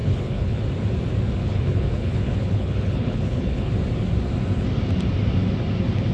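Cabin noise inside an Embraer E190 airliner at taxi: a steady low rumble from its GE CF34 turbofan engines at low power, mixed with airframe and air-conditioning hiss.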